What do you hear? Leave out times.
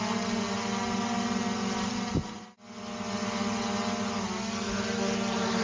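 DJI Mavic Air 2 quadcopter hovering on Master Airscrew stealth propellers: a steady, loud multi-tone buzz of four motors and blades.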